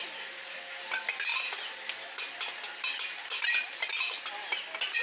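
Metal pipes of an outdoor tube xylophone struck with sticks, many irregular clinking strikes, a few per second, each with a short ringing tone.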